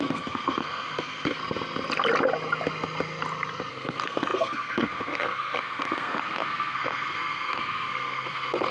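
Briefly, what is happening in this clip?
Underwater sound near a working suction gold dredge: a steady hum and rush of water with irregular clicks and knocks of gravel and stones.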